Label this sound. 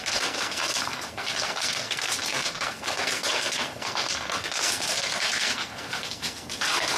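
plastic bag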